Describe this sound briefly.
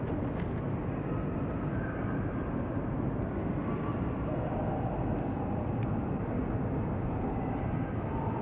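A large hall audience murmuring and talking among themselves, a steady crowd noise with scattered voices.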